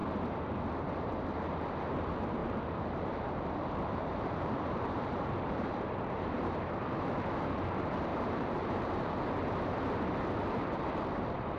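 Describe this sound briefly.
Yamaha Ray ZR scooter on the move: a steady rush of wind and road noise with a low engine hum underneath.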